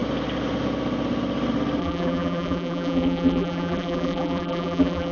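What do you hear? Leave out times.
Volvo EC140 crawler excavator's diesel engine running steadily while the machine works, its pitch wavering slightly now and then, with a few short knocks.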